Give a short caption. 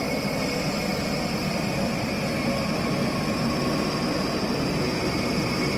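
MST backhoe loader's diesel engine running steadily in a snowstorm, a continuous roar with a steady hiss over it.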